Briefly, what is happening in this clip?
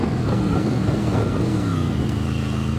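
Triumph Tiger 1200 Rally Pro's three-cylinder engine running under way, with wind rushing past.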